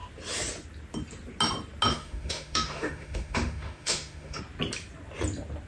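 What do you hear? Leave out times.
Spoons and chopsticks clinking and scraping against bowls and a frying pan during a meal: short, irregular clicks, some with a brief ring, with occasional sipping from a spoon.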